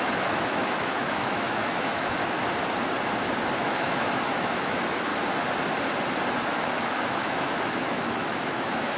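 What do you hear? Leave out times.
Steady rainfall: an even, dense hiss of rain with no thunder.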